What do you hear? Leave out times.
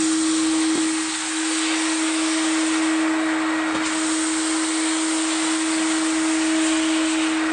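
Wet-and-dry vacuum cleaner running steadily with a constant hum, its floor nozzle sucking dirty cleaning water up off ceramic tiles.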